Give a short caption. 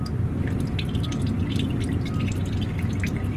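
Used engine oil pouring in a steady stream from the drain-plug hole of a Ford V10's oil pan and splattering into a drain pan below, the flow running freely with the filler cap off.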